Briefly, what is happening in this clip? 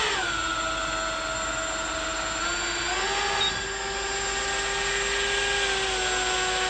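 Twin electric motors and propellers of an RC model flying boat taxiing on the water. They make a steady whine whose pitch steps down and up several times as the throttle changes.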